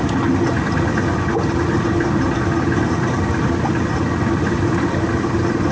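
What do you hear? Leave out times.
1966 Philco Flex-A-Wash washing machine filling its tub, with water pouring in as a loud, steady hiss.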